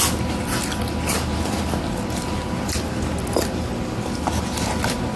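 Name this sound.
plastic utensil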